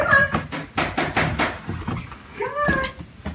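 A baby's short squealing vocalizations, one near the start and another about two and a half seconds in, with soft slaps of her palms on a hardwood floor as she crawls in between.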